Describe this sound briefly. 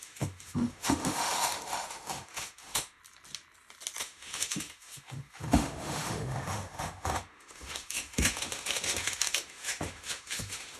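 Crinkling and rustling of something being handled, with many irregular clicks and taps.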